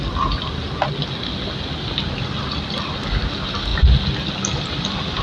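Samosas deep-frying in a pan of hot oil: a faint, steady sizzle with scattered small pops and crackles.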